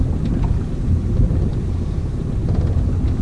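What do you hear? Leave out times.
Steady low rumble of wind buffeting the microphone on a fishing boat underway while trolling, with a few faint ticks.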